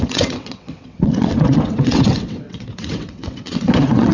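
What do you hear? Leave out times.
Small die-cast toy monster trucks clattering and clicking against each other as a hand rummages through a container packed with them. The clicks come in quick, irregular runs.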